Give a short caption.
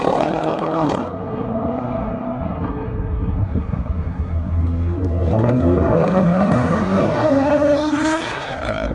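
Cars accelerating hard one after another, engines revving up with the pitch climbing and dropping back at each gear change.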